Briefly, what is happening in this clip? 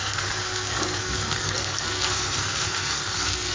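Pork pieces sizzling as they fry in a non-stick pan, a steady hiss throughout. A few sharp clicks of metal tongs against the pan break in as the meat is turned.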